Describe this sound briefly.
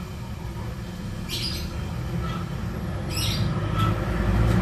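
Birds calling over a low steady rumble.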